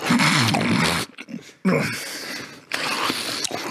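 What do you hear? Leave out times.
A man's muffled groaning and heavy breathing with wet mouth sounds as he sucks on a mouthful of sour Skittles, close on a clip-on microphone.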